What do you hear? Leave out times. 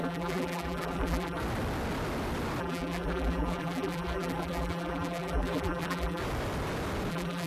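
Peugeot 106 1.6 16v four-cylinder engine at speed on a race track, with heavy wind rush on the microphone.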